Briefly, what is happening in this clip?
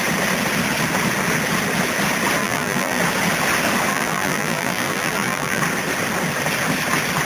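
Covered hopper cars of a freight train rolling past close by: the steady noise of steel wheels running on the rails, with a faint steady high tone over it.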